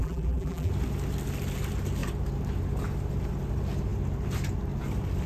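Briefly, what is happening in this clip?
Harbour water lapping and slapping irregularly against a moored boat's hull and the pier, over a steady low hum and rumble.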